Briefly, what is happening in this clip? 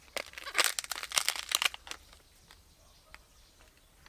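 Irregular crunching and cracking sounds in scattered clusters.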